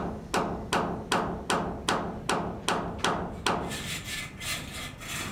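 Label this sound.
scraping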